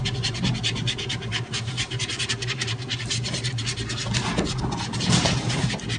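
Paintbrush bristles scrubbing thick paint onto paper in quick back-and-forth strokes: a steady run of short scratchy strokes, several a second.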